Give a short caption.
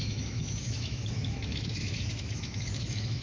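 Outdoor ambience: insects chirping continuously, with some bird chirps, over a low steady rumble.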